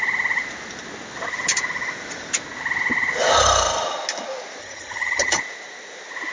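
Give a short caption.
A frog chorus.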